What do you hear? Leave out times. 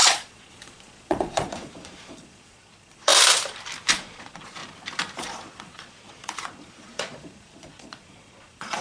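Cordless drill/driver backing out the screws that hold a telephone's circuit board.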